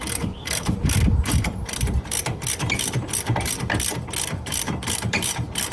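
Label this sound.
ratchet wrench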